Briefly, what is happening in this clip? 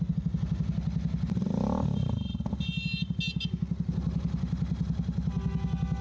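Royal Enfield Super Meteor 650's parallel-twin engine idling through an aftermarket Dug Dug Cruiser silencer: a steady, fast, punchy thump.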